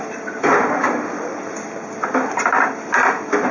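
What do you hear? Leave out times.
Kitchen clatter: utensils and dishes knocking on hard worktops in a scatter of short, sharp knocks.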